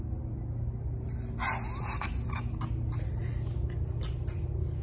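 Steady low rumble of a small room's background noise, with scattered clicks and rustles from about one and a half seconds in and one brief louder bump near the end, typical of a hand-held phone being handled.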